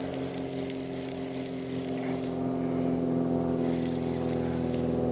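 A boat motor humming at a steady, even pitch, growing a little louder over the first few seconds and then holding steady.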